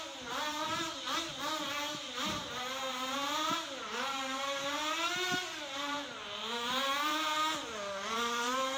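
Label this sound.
nitro RC car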